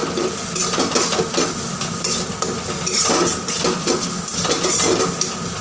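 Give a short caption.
A spatula scraping and stirring a spice masala around a metal kadai in repeated, irregular strokes over a low sizzle of frying oil, as the onion-garlic masala is fried down (kashano).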